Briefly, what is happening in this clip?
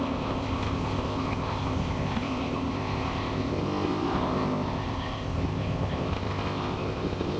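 Honda CRF450 motocross bike's single-cylinder four-stroke engine ridden hard on a dirt track, its pitch rising and falling with the throttle, heard from the rider's helmet.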